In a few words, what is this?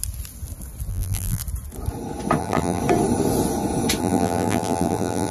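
skillet cooking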